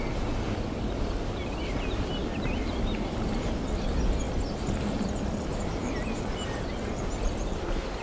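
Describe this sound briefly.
Small birds chirping and twittering, many short calls scattered throughout, over a steady low outdoor background noise.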